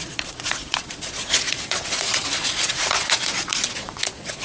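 Paper and a plastic bag crinkling and crackling in the hands as they are handled and taped, in a run of irregular sharp crackles.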